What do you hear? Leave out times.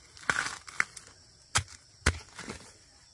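A machete chopping through the base of giant bamboo shoots: irregular sharp chops and cracks, a few at a time, with dry bamboo leaves and sheaths rustling. Insects keep up a steady high buzz in the background.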